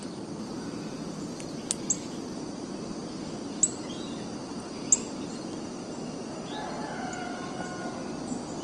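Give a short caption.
Backyard ambience.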